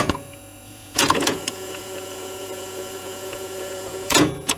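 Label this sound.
clicks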